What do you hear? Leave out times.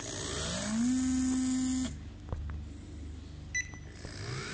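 Small geared DC motor of a homemade Arduino laser scanner driving its gear-turned head in steps.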